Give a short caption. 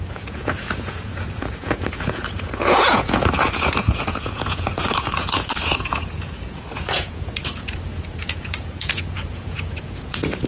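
Small plastic cosmetic bottles and lip-gloss tubes handled close to the microphone: caps twisted off and clicked, applicator wands drawn out, giving scattered clicks and short scraping rustles in three busier spells.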